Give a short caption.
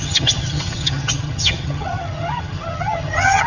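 Infant macaque calling.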